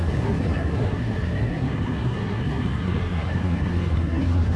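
N700A Shinkansen running at speed, heard from inside the passenger car: a steady low rumble of wheels on rail with air rushing past the car body.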